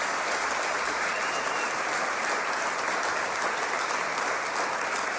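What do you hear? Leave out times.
A roomful of people applauding, steady clapping at an even level.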